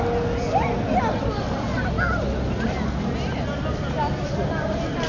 call for prayer, singing, people walking by
Istanbul/Istanbul Province, Turkey